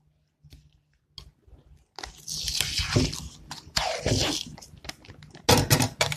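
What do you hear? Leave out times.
Plastic drinking straws being handled and laid on a hard tabletop.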